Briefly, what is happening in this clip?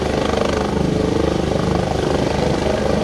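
Helicopter running close by as it descends and sets down: a steady, loud rotor chop with the turbine's whine over it.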